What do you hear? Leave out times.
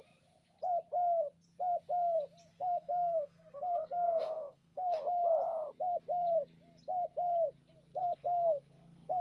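Spotted doves cooing.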